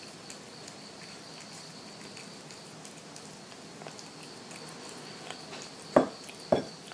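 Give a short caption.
Kitten eating canned cat food from a saucer: faint licking and chewing clicks.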